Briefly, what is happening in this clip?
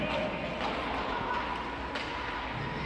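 Ice hockey game in an indoor rink: scattered voices of players and spectators calling out, over sharp clacks of sticks and puck and thuds against the boards.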